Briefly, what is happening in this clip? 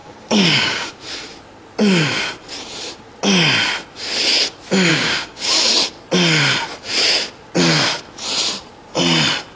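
A man's forceful breaths and short grunts while lifting dumbbells.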